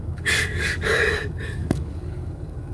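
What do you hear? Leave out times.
Steady low rumble inside a car's cabin.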